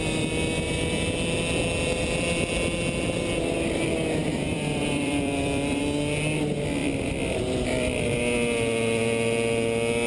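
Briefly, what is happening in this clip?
100cc two-stroke go-kart engine running at high revs through a lap, heard from on board the kart.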